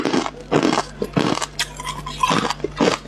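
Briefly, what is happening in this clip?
Hard clear ice being bitten and chewed close to the microphone.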